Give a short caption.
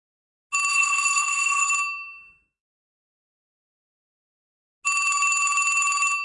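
Mobile phone ringing with a telephone-bell ringtone.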